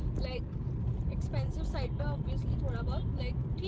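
A woman talking inside a car cabin over the steady low rumble of the car's engine and road noise.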